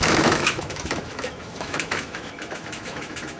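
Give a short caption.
Storm door knocked open and banging shut.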